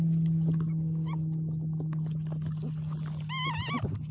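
Newborn XL Bully puppies squeaking: a few short faint squeaks, then a loud wavering high-pitched cry near the end, over a steady low hum.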